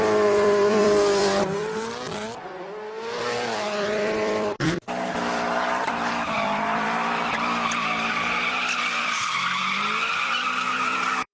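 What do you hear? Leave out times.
Dubbed WRC rally car sound: an engine revving up and falling back again and again, with skidding tyre squeal.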